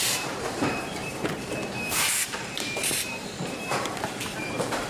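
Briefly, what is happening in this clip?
Assembly-line factory noise: several short hisses.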